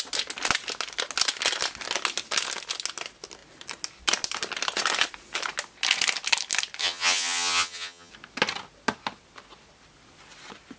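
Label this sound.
plastic bag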